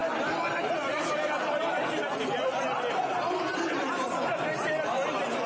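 Many voices talking over one another in a large hall: a crowd of lawmakers packed together in a parliament chamber, no one voice standing out, at a steady level.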